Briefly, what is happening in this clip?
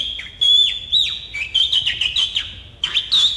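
Bird calls imitated by mouth-whistling: quick chirps and tweets, many sliding down in pitch, in rapid back-and-forth phrases.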